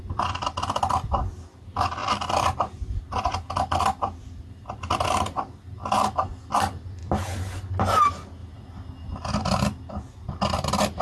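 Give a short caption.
Scissors cutting cotton fabric along a drawn line.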